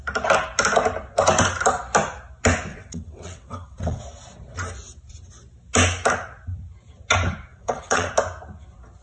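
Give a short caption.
Small metal spanner clicking and scraping against a metal dowel bolt as it is turned, screwing the dowel into a particleboard bed panel. The clicks come in quick bursts with short pauses between.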